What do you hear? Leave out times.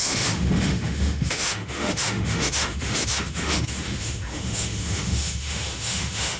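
Hands rubbing poured-in oil into flour in a steel bowl: a continuous scratchy rustle made of many small, irregular scrapes.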